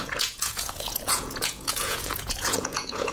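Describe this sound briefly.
Close-miked crunching, biting and chewing of crispy honey-glazed fried chicken (Kyochon Honey Combo), a steady run of irregular crackly bites and wet chews.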